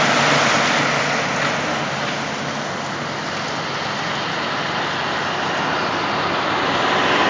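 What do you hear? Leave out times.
Highway traffic passing.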